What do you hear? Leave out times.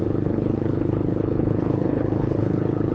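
Motorcycles in a group ride running steadily under way.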